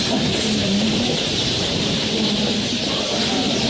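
Outdoor street ambience: birds chirping steadily over a low murmur of voices.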